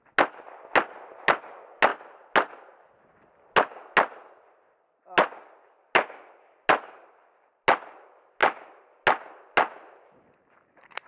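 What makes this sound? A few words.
pistol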